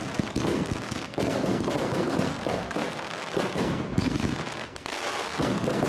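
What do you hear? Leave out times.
Blackboxx Pyro-Spektakel Level 1 and Süßes Gift firework batteries firing.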